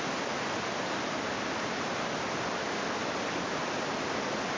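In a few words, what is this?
floodwater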